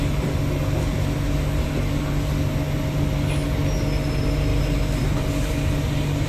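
Steady hum and low rumble inside an SMRT C751B metro car, with several tones from the train's onboard electrical equipment that hold one pitch.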